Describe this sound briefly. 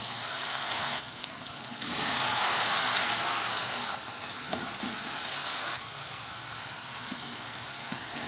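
Potato sticks deep-frying in hot oil in a steel pot: a steady sizzle with small pops.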